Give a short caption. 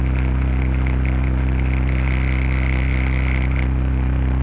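A small boat's motor runs steadily under way, with water rushing in the wake.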